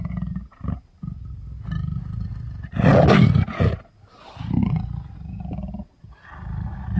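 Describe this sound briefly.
Leopard calling.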